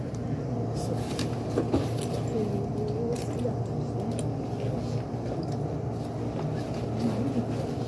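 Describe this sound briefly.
Inside an E353-series limited express electric train: a steady low hum with scattered clicks and knocks as the train pulls out along the platform.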